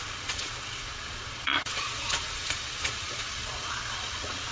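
Diced onions sizzling and crackling softly in a dry frying pan over a gas flame, sweating with only a splash of water and no oil yet. A single sharp clatter about one and a half seconds in.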